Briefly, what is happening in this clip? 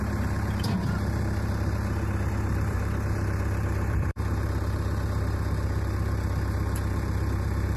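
Diesel engines of a JCB backhoe loader and a tractor idling steadily.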